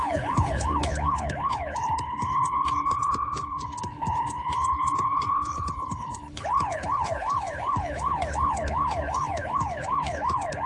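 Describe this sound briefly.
Police car siren in fast yelp mode, switching several times to pairs of slow rising sweeps before returning to the yelp, over the low rumble of the car travelling at motorway speed.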